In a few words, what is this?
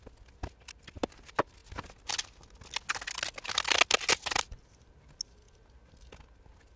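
plastic film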